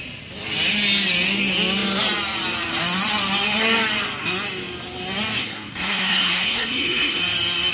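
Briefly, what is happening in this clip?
Several motocross dirt bikes revving on the track, their engine notes rising and falling and overlapping as the riders work the throttle through corners and jumps.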